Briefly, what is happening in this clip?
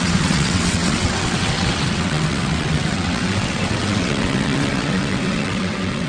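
Street traffic: motor vehicles passing, a steady low engine hum with a hiss that swells and fades several times as they go by.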